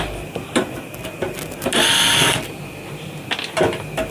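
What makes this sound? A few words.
electric screwdriver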